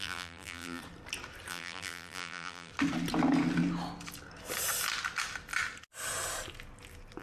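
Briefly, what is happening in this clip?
Close-up eating of pani puri: crisp hollow puri shells crunching as they are bitten and chewed, in many sharp irregular crunches, with wet chewing of the shells filled with spiced water.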